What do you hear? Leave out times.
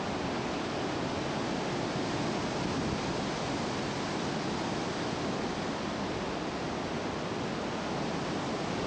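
Storm-force wind rushing steadily through trees, a loud unbroken noise, with wind buffeting the microphone.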